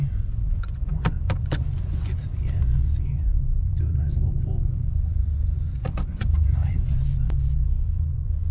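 Steady low rumble of a 2019 Toyota Corolla hatchback heard from inside the cabin, road and engine noise while it is driven, with a few scattered sharp clicks.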